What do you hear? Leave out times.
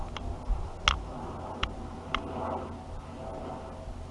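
Wind buffeting the microphone in an uneven low rumble.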